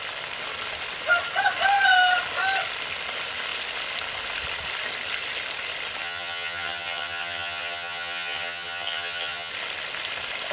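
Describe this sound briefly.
Chicken wings deep-frying in hot soybean oil: a steady sizzle and bubbling.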